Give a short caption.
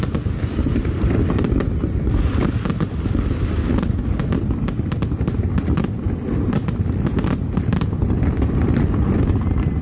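Aerial fireworks display: a dense, continuous barrage of shell bursts and crackling, many sharp bangs in quick succession over a steady low rumble.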